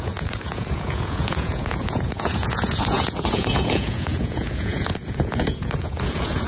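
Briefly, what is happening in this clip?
Small campfire of dry sticks crackling, with many irregular sharp pops and snaps over a low hiss.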